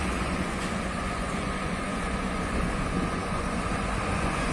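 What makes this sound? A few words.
truck engine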